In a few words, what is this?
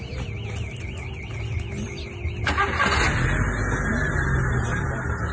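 alarm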